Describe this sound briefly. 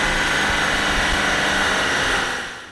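Porsche Macan Turbo's 3.6-litre twin-turbo V6 making a full-throttle pull on a chassis dyno, revs climbing steadily with a high whine rising alongside.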